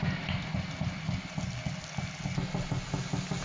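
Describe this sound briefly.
Masala-coated soya chunks deep-frying in hot oil: a steady sizzle with rapid, irregular crackling.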